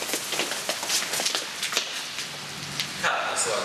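Aerosol can of fly spray hissing, with scattered knocks and shuffling around it. A voice comes in near the end.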